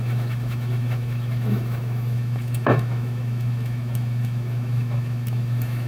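Steady low hum with one short, sharp click about two and a half seconds in.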